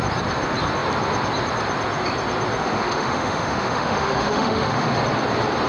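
Steady rumble of highway traffic passing over a bridge overhead.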